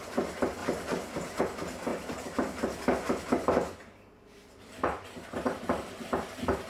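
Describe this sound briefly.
Metal balloon whisk beating a butter, sugar and egg mixture in a glass bowl, its wires clicking against the glass in quick strokes.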